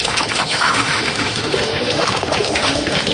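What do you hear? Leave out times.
Water poured from a plastic bottle into a clay pot, splashing and trickling, with pigeons calling at times.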